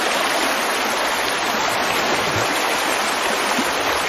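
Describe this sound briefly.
Steady rushing water, an even wash of surf-like noise.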